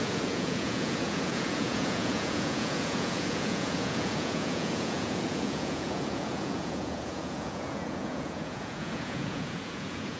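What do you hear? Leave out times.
Ocean surf.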